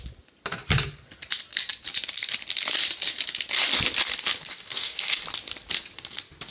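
Plastic wrapper of a Victory hockey card pack crinkling and crackling as it is opened and the cards are pulled out, in irregular runs that are busiest around the middle.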